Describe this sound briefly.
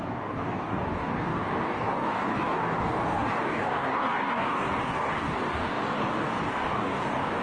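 Street traffic with Vienna low-floor trams and cars passing.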